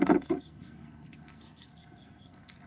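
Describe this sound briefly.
A few scattered clicks and knocks.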